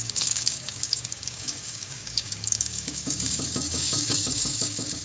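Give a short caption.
Chicken empanadas frying in hot oil in a pan.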